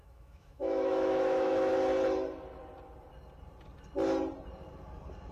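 A Norfolk Southern diesel freight locomotive's air horn sounding a chord of several notes: one long blast of about a second and a half, then a short blast near the end, over the low rumble of the approaching train. The long-then-short blasts fit the standard grade-crossing horn signal.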